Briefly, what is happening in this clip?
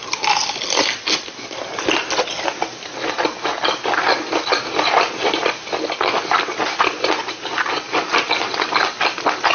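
Close-miked biting and chewing of food, starting with a bite into a grilled kielbasa sausage: a steady run of crisp mouth clicks and crunches.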